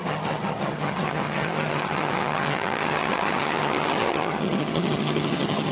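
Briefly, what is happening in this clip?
Steam locomotive running past at speed.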